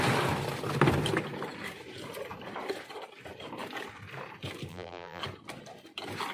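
Ice being scooped from a bucket and packed into a tuna's belly cavity in a foam fish box: a clatter of scraping, clinking and rustling, loudest in the first second or so.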